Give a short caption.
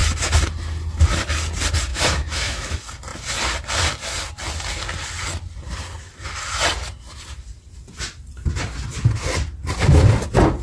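A cloth rag rubbing on a crankshaft journal, wiping off leftover polishing compound, in quick dry strokes.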